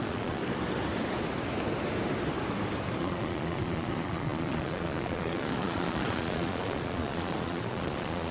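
Flooded river rushing over and around rocks, a steady rush of whitewater.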